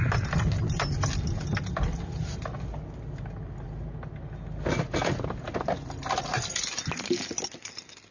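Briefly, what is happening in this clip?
A Kia car's engine heard from inside the cabin.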